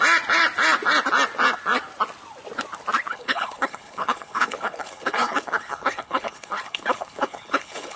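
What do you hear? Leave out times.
A run of different bird calls, one clip after another. First a rapid clicking rattle.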